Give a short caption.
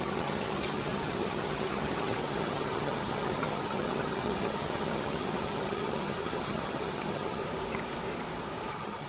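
Steady rain falling.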